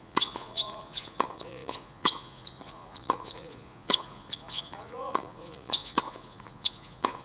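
Tennis rally on a hard court: sharp racket strikes and ball bounces, about one a second. Between the hits come short squeaks, typical of tennis shoes pivoting on the court surface.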